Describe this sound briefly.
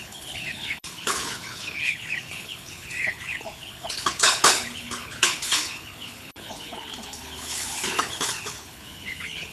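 Chickens clucking and chirping in the background, with several sharp clinks and rustles from a metal spoon against a bowl and banana leaves being handled and folded.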